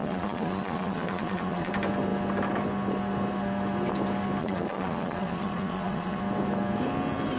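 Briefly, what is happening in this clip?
A few sharp bangs of a pneumatic framing nailer driving nails into truss lumber.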